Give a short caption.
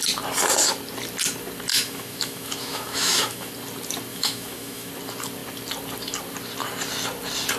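Close-miked chewing with many short wet mouth clicks.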